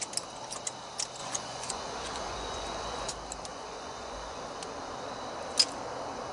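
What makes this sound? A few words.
ratchet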